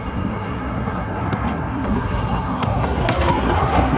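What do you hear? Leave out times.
Road traffic: cars driving past on the street.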